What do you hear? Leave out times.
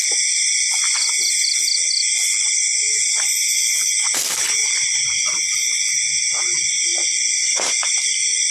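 Night insect chorus: crickets and other insects trilling steadily in several high pitches.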